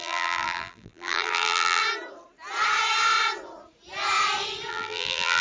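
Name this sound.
children singing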